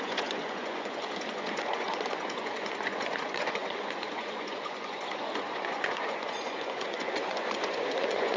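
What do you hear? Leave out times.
Miniature railway train running along the track, heard from the driver's seat.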